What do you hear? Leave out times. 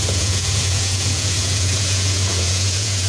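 Chopped cabbage, capsicum and onion sizzling in oil in a wok while a spatula stirs them.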